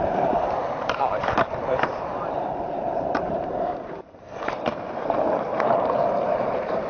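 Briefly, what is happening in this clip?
Skateboard wheels rolling on concrete with a steady hum, broken again and again by sharp clacks of the board snapping and landing on tricks.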